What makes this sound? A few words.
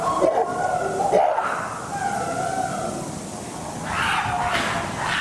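chimpanzee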